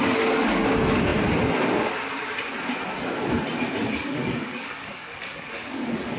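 Indian Railways WAP-7 electric locomotive passing with a hum, loudest in the first two seconds, then its passenger coaches rolling by with a steady rumble and a rhythmic clatter of wheels over rail joints.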